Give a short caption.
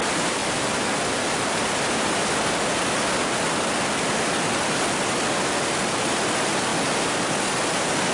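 The Partnach river in spate after a rainstorm, its white water rushing and churning through the narrow rock gorge: a loud, steady rush of water with no let-up.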